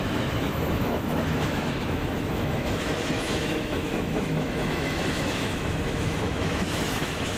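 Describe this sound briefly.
Double-stack intermodal freight train rolling past close by: a steady rumble and clatter of the well cars' wheels on the rails.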